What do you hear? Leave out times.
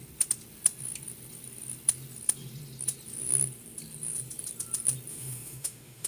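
Hummingbirds calling at feeders.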